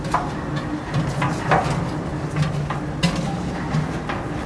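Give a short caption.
Footsteps and clanks on a metal scaffold staircase.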